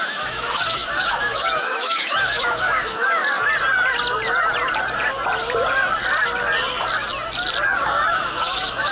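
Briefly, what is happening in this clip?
A large flock of waterfowl calling: a dense chorus of many overlapping calls that goes on throughout.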